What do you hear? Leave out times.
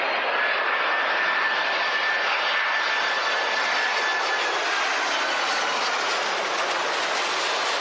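Boeing 767-300 freighter's twin turbofan engines at approach power as the jet passes low overhead: a loud, steady jet roar with a high engine whine that slides lower in pitch as it goes by.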